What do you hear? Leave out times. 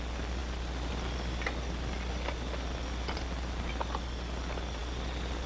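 Steady low hum and hiss of a worn 1950s film soundtrack with a thin steady whistle tone and scattered crackles.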